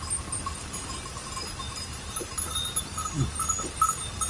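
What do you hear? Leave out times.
Bells on a flock of sheep, clinking and ringing continuously as the flock moves, many overlapping metallic tones at once.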